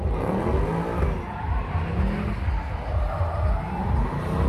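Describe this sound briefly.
Mercedes C63 AMG's V8 revving up and down again and again as it drifts, with the rear tyres squealing and spinning on the tarmac.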